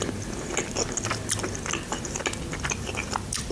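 A person chewing a green olive close to the microphone, with irregular soft mouth clicks and smacks.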